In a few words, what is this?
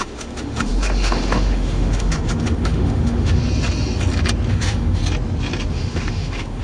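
snack eating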